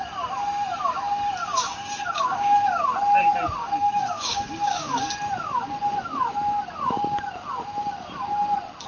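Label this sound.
animal calls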